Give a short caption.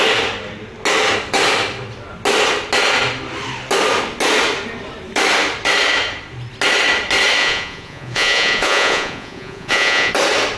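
Rhythmic metallic knocking.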